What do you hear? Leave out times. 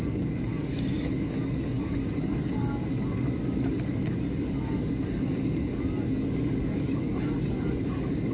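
Steady low drone of a Boeing 737 airliner in flight, engine and airflow noise heard inside the cabin.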